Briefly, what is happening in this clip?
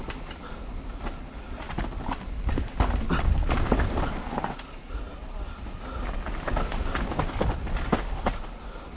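Mountain bike descending a dirt singletrack: chain and frame rattling, with frequent sharp knocks as the wheels hit bumps and roots.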